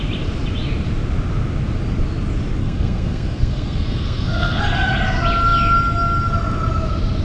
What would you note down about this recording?
Schloss, Ostrau, park, rooster, poultry farm, fertilizer, rural, Background Listening Post